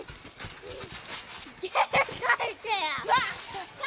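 Young children's excited voices, shouting and squealing. The loudest high, wavering cries come in the second half.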